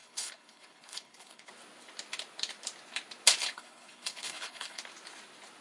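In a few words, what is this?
handling noise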